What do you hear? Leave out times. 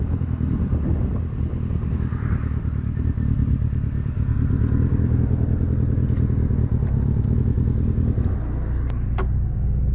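Kawasaki Ninja ZX-6R's inline-four engine running under the rider's seat, mixed with road and wind noise.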